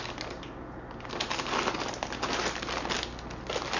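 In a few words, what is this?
plastic bag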